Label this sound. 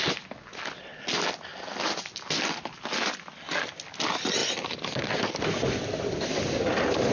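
footsteps, garage door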